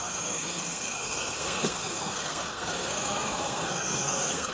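Radio-controlled scale crawler trucks' small electric motors whirring as the trucks creep over wet leaves, under a steady hiss.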